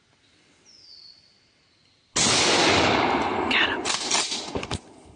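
A single gunshot goes off about two seconds in and fades away over a second or so. Several sharp clicks and knocks follow over the next two seconds.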